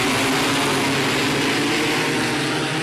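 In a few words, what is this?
race buggy engine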